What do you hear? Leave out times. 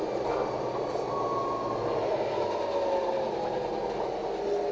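Inside a LiAZ 5292.67 city bus: the engine idles steadily.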